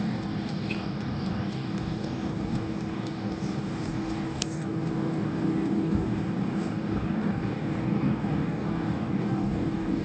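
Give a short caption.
Simplus air fryer running, its fan giving a steady hum with one low tone held throughout. A few faint clicks sound over it.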